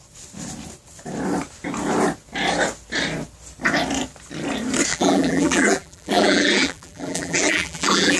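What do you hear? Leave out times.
Dog play-growling.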